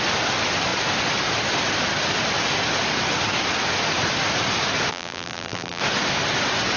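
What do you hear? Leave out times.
Steady, even hiss of analogue television static (the 'snow' noise of an untuned TV).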